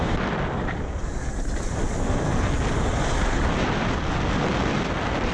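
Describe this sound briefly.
Wind rushing over a helmet camera's microphone on a fast mountain-bike descent, with the tyres rumbling over the dirt trail and the hardtail bike rattling over the bumps throughout.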